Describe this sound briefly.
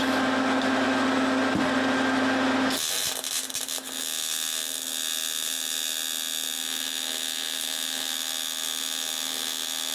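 AC TIG welding arc buzzing steadily as silicon bronze filler is brazed onto a cast iron casting.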